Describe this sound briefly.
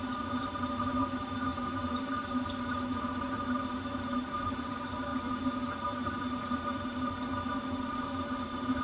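Toilet cistern refilling after a flush, recorded very close.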